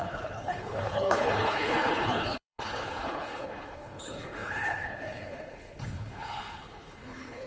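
A basketball bouncing on a wooden gym court during a game, among voices of players and spectators, with the echo of a large sports hall.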